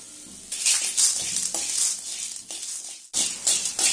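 Coriander seeds being stirred with a metal slotted spoon in a metal kadai: the spoon scrapes the pan and the seeds rattle and skitter over it as they dry-roast in a little oil, with a short break about three seconds in.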